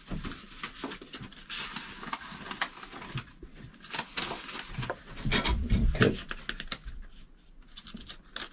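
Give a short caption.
Small clicks, knocks and rustles of someone rummaging among things on a workbench for a piece of paper.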